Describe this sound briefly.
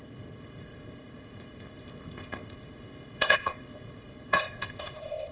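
Metal spoon clinking and scraping against a metal frying pan as filling is scooped out of it.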